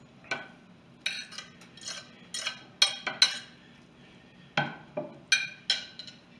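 A metal fork scraping and clinking against a china plate and the pressure cooker's metal pot as shredded chicken is pushed back into the soup and stirred: about a dozen sharp, irregular clinks and taps.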